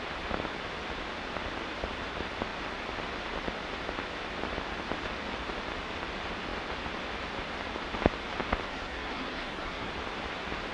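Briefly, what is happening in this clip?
Steady hiss of a recording tape with no programme on it, with scattered faint clicks and pops at irregular moments.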